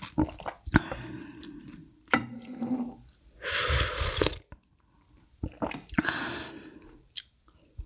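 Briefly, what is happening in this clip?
Close-miked eating of malatang noodle soup.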